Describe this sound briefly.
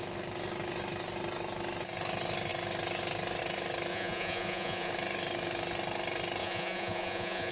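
Engine of a motorized outrigger pumpboat running steadily under way, with an even, rapid pulsing beat.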